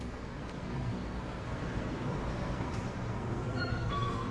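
Steady city street traffic noise: a low rumble of passing vehicles, with a few short, high-pitched chirps near the end.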